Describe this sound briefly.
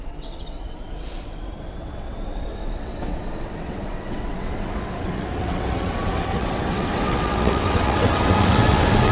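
Freightliner Class 66 diesel locomotive approaching and passing close by.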